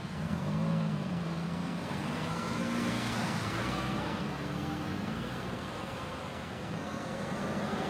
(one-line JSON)
{"title": "Prinzenallee, Soldiner Kiez, Wedding, Berlin - Prinzenallee - Traffic jam", "date": "2013-08-09 15:44:00", "description": "Prinzenallee - Stau auf der Prinzenallee.\nPrinzenallee - Traffic jam.\n[I used a Hi-MD-recorder Sony MZ-NH900 with external microphone Beyerdynamic MCE 82]", "latitude": "52.56", "longitude": "13.39", "altitude": "41", "timezone": "Europe/Berlin"}